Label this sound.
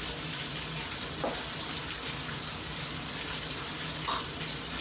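dishes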